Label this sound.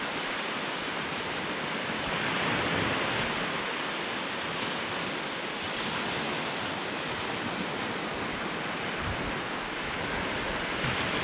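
surf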